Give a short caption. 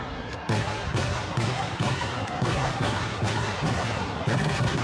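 Daylight fireworks barrage.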